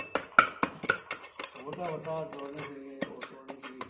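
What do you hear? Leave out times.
A metal hand hoe (khurpa) striking and scraping into broken concrete and gravel while digging a hole.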